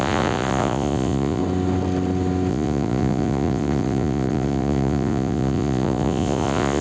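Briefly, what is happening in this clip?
Small outboard motor running steadily as the boat moves along under way, with a few passing swells of hiss over the engine's even drone.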